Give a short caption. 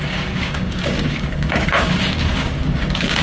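Hands mixing and squeezing cracked green olives with salt, lemon and chili pieces in a plastic bowl: irregular wet crunching and clicking as the olives rub and knock together.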